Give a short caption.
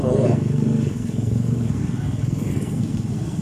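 A motor engine running steadily at idle, a low even rumble.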